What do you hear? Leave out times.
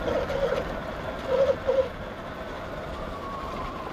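Sur-Ron X electric dirt bike riding along: the electric motor's steady whine over tyre and wind noise.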